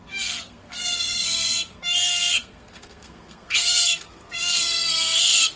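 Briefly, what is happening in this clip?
Asian small-clawed otter squealing.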